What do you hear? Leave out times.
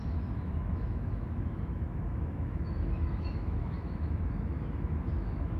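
Breadcrumb-coated bread bars frying in hot oil in a pan: a steady sizzle.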